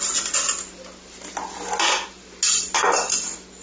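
Handling sounds of cheese-bread dough being rolled and set on a metal baking tray: rustling of dough and hands with light metallic clinks. The sharpest, loudest clink comes about two and a half seconds in.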